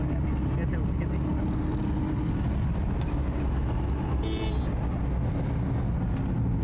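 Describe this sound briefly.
Loud, steady engine and road rumble inside a moving vehicle's cabin, which is very noisy.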